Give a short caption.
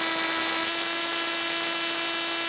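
Brushless electric motor and 6x4 pusher propeller of a Funjet model plane in flight, whining at a steady pitch.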